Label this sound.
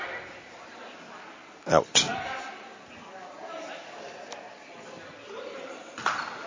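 basketball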